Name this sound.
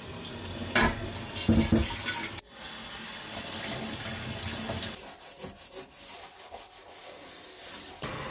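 kitchen tap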